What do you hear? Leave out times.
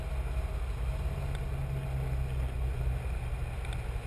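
A cruiser's engine running at slow cruising speed, a steady low drone with an even pulse, heard from the flybridge.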